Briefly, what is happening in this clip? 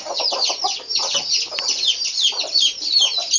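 Bantam chicks peeping continuously in rapid, falling high chirps, with bantam hens clucking lower underneath.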